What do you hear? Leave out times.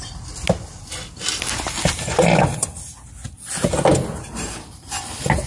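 Irregular knocks, clunks and rubbing as a new Tesla Model S rear air-suspension strut, with its rubber bellows, is handled and worked up into its upper mount in the wheel well.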